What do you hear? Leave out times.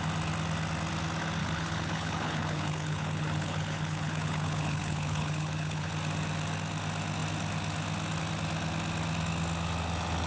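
Fordson Dexta's three-cylinder engine running steadily under load as it drives a bale chopper through the PTO, with the chopper shredding straw over the engine note.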